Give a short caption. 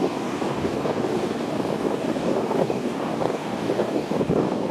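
Small sea waves breaking into foam and washing up a sandy beach: a steady rush of surf with no single crash standing out.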